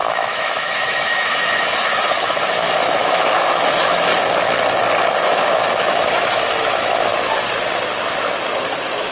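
Mi-17 transport helicopter taking off and flying close past, its turbine engines and main rotor running at takeoff power. The sound swells to its loudest in the middle as the helicopter passes, then eases as it climbs away.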